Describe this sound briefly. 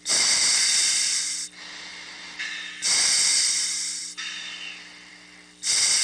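A pilot's quick breaths through an oxygen mask microphone during the anti-G straining maneuver at about 5 G.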